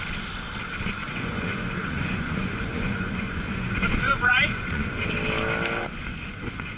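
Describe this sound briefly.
Wind rushing over a handlebar-mounted camera's microphone on a moving bicycle, over the hiss and rumble of riding a wet street in traffic. Brief pitched sounds cut through it.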